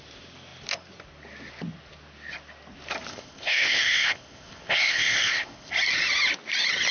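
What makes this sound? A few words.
fishing reel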